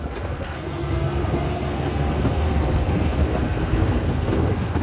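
Side-by-side off-road vehicle driving along a dirt trail, heard from inside its open cab: a steady engine and drivetrain rumble mixed with road and wind noise.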